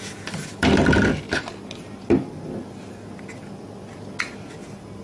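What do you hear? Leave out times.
Handling noises of small gadgets being moved on a tabletop.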